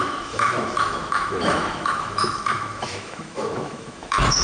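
Table tennis ball bounced repeatedly on the table by the server, sharp ringing clicks about three a second. Near the end comes a louder sudden hit as play starts.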